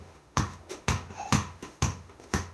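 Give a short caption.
A football kept up in the air (keepy-uppy).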